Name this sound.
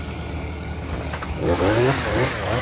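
chainsaw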